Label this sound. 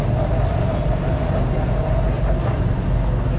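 boat engine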